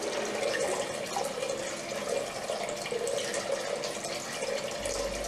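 Water trickling and splashing steadily as it spills from pot to pot into the bottom basin of a three-pot cascading garden fountain, its pump running.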